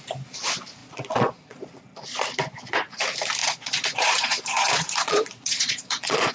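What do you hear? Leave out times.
A 2011-12 Panini Contenders hockey cardboard hobby box being torn open and handled: irregular crackling, rustling and tearing of cardboard and wrapper, with light knocks as the packs are tipped out.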